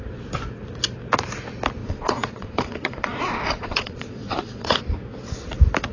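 Clear plastic compartment case of false nail tips being handled: a string of sharp plastic clicks and taps, with a short rustle of the loose tips about three and a half seconds in.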